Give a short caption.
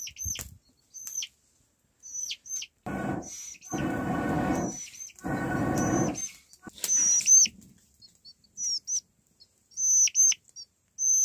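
Young domestic chicks peeping.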